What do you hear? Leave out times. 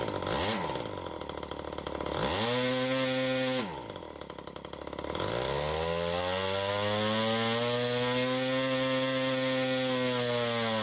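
Nakashi 26cc two-stroke brushcutter engine with a propeller, flooded, being flipped over by hand.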